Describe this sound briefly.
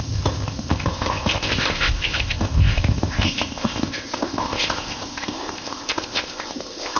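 Tennis rally on a hard court: tennis balls struck by rackets in sharp, irregular pops, with players' shoes scuffing and squeaking as they move.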